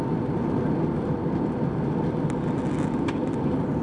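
Jet airliner cabin noise in flight: a steady, even rush of the engines and airflow, low and dense, with a faint hum and a few faint ticks just past the middle.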